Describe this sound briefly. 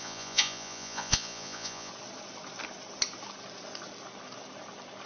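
Sweet potato fries deep-frying in a small pot of oil.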